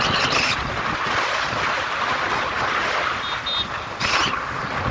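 Wind rushing over the microphone of a camera riding on a moving motorcycle, mixed with road noise, with brief louder gusts about half a second in and just after four seconds.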